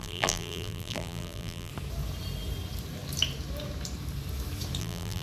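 Besan-battered green chillies deep-frying in hot oil in a kadai: a steady sizzling and bubbling, with a few sharp crackles.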